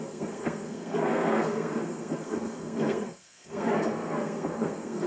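5-inch gauge model Stirling Single locomotive running on rollers, its driving wheels and motion giving a knocking rumble that swells and fades every second or two. About three and a half seconds in it stops briefly and then starts again as it changes direction between forward and reverse.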